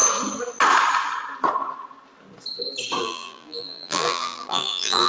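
Frontenis rally: the hard rubber ball cracks off rackets and the frontón wall about once a second, with short high-pitched squeaks in between.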